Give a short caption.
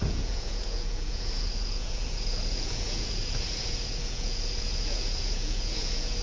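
Steady low rumble and hiss of outdoor noise, with a faint, steady high-pitched whine that comes and goes.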